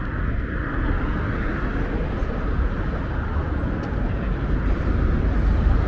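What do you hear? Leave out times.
Street traffic passing on a busy multi-lane city road.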